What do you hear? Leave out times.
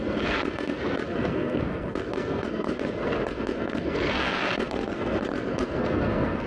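Aerial fireworks display: shells bursting in a dense, continuous run of bangs and crackles.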